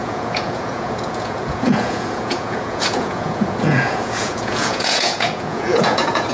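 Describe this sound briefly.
Irregular clicks and knocks of spark plug wire boots being pulled off and pushed onto the terminals of a distributor cap.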